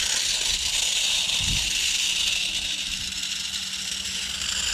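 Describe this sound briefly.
Small RC car with brushless motors and mecanum wheels driving on rough concrete: a steady hiss and rattle, with a few short low rumbles.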